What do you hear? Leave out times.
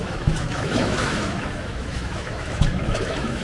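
Kayak paddling: paddle blades dipping and water trickling and splashing in small irregular bursts, over a steady low rumble.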